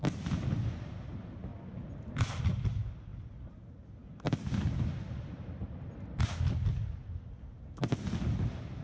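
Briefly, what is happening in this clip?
Fireworks display.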